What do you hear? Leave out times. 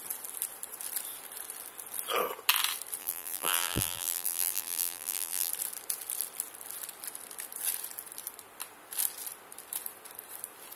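Small clear plastic bag of screws and cable terminals crinkling as hands handle and open it.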